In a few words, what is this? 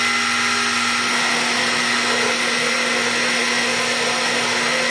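milling machine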